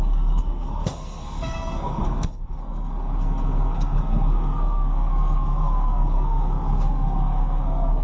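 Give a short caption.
A 2003 Pierce Dash fire truck idles with a steady diesel hum.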